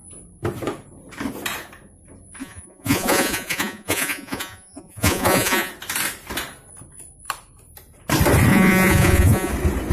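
Bajaj Pulsar 150's single-cylinder four-stroke engine starting about two-thirds of the way through, with a loud burst that eases into a steady, fast-pulsing idle. A few scattered knocks and clicks come before it.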